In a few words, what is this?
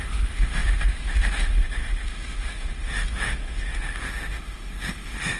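airsoft gun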